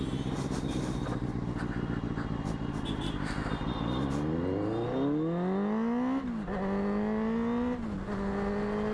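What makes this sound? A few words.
motorcycle engine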